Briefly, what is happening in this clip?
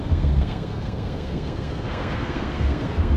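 Wind buffeting the microphone on a moving motorcycle, a steady rush with irregular low thumps of gusts, over road and engine noise.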